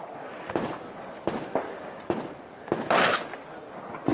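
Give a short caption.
Rifle gunfire: scattered faint, sharp cracks of shots.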